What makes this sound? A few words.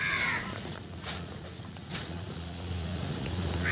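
crow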